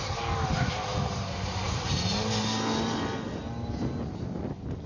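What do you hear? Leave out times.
Racing car engines at a slalom.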